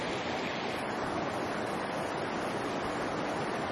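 Small rocky trout stream rushing steadily over stones in a riffle, an even, continuous water noise.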